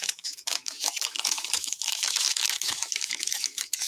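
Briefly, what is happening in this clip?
Foil trading-card pack wrapper being torn open and crinkled by hand. The crackling comes in two long stretches.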